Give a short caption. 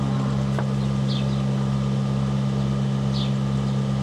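Hand-forged 21 cm kitchen knife chopping carrot on a wooden cutting board.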